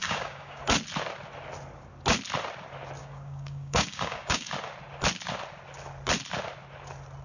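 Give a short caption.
Rifle fire on an open range.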